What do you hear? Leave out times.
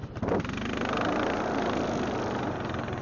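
Quad ATV engine running and revving as the quad is spun and slid around on snowy ice, with surges of rushing noise.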